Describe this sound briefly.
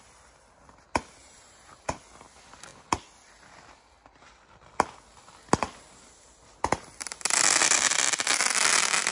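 Katan 'KING' 12-shot firework battery firing.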